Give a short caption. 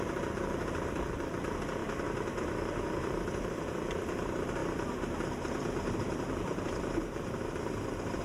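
Steady engine and road noise from vehicles driving along at an even speed.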